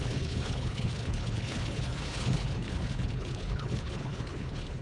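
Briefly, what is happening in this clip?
Rain pattering on a car's roof and windshield, heard from inside the cabin, over a steady low rumble of the engine and tyres on the wet road.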